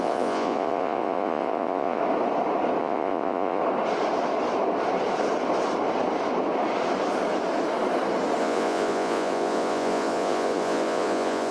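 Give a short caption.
81-717.5M metro train running at speed, heard from inside the car: a steady loud roar of wheels and running gear on the rails.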